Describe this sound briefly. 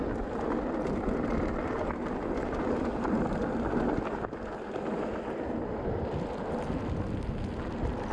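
Wind rushing over the camera microphone on a moving mountain bike, with the rumble of the tyres on the trail and a few short knocks from the bike going over bumps.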